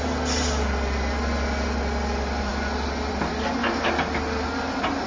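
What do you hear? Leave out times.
Heavy diesel engines of an excavator loading a dump truck, running steadily with a note that dips and rises slightly under load. A few sharp knocks sound over it.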